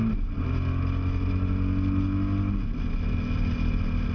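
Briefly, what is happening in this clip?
BMW R 1200 GS Adventure's boxer-twin engine accelerating up through the gears.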